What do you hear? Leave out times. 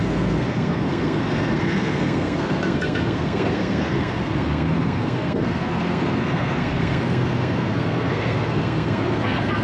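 Road traffic on a busy city street: a steady mix of engines and tyres.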